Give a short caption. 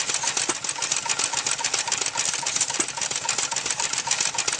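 Vintage stationary engines running steadily with a rapid mechanical clatter, driving belt- and shaft-driven water pumps.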